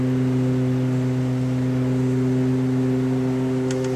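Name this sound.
pipe organ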